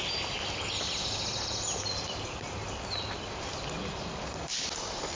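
Footsteps in forest leaf litter with a sharp snap of dry wood about four to five seconds in, over a steady low wind rumble on the microphone. A small bird sings a short high trill and a few chirps about a second in.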